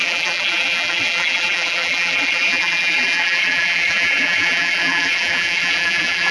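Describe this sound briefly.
Converted GE J79 turbojet running steadily on a test stand: a wide rush of air under a steady whine of several high tones.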